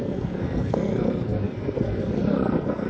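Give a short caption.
Motorcycle engine running under way over a rough dirt track.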